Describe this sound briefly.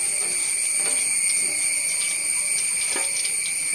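Coconut oil pouring in a thin stream from a plastic pouch into a large aluminium pot, a soft steady trickle, over a steady high-pitched drone.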